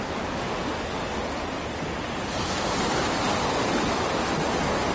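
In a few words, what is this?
ambient noise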